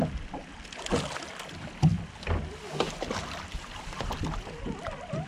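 Water lapping and slapping against the hull of a small fishing skiff, with scattered irregular knocks and a low wind rumble on the microphone.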